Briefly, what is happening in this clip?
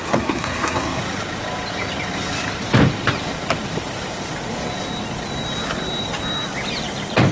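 A car pulls up.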